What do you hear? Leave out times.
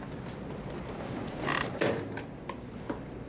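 Desk telephone being handled on a table: a few sharp clicks and knocks from the handset.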